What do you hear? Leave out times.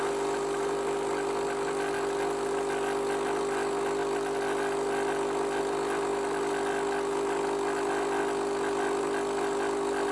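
Nescafé Gold Blend Barista coffee machine running with a steady mechanical hum while it dispenses coffee into a mug.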